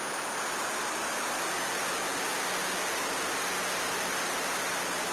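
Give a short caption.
Model airplane's motor and propeller heard from the aircraft itself in flight: a loud, steady rushing drone whose pitch steps up and down a little with the throttle.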